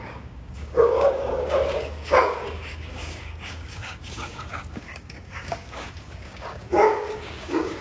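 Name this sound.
dog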